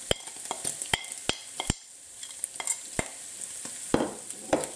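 Minced meat frying with a steady sizzle in a non-stick pan, while a metal spoon gives several sharp clicks, about five in the first two seconds, as spices are scraped off a china plate into the pan. Near the end a wooden spatula stirs and scrapes through the mince.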